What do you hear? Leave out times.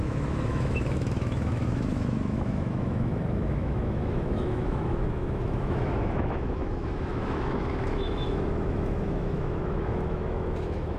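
Steady engine and road noise of a vehicle in motion.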